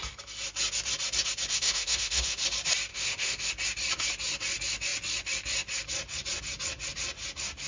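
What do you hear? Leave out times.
Sandpaper rubbing on a wooden hammer handle made from an old broom handle, sanded by hand. It starts as separate scratchy strokes.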